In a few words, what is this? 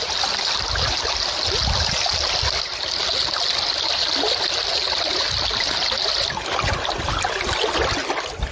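water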